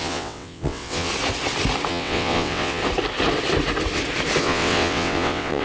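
Hand digging through polystyrene packing peanuts in a cardboard box: a continuous dense rustle of the foam pieces rubbing together, quieter at first and starting in earnest just under a second in.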